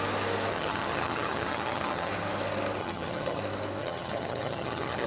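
Model Blue Pullman train running on a model railway: its small electric motor hums steadily and its wheels run over the rail joints. It gets a little louder near the end as it comes closer.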